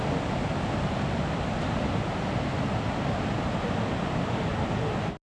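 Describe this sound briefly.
Swollen monsoon river rushing through rocky rapids: a loud, steady wash of water.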